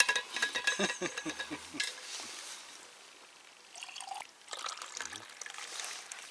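Liquid poured from a metal thermos into a small glass jar, a soft steady trickle starting about four seconds in. Before it, laughter trails off.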